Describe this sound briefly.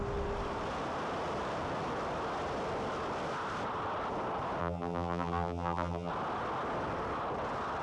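Steady rush of wind noise on an onboard camera on a Honda CBR 600F running at about 264 km/h.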